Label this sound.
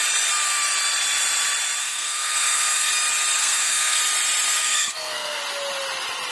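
power drill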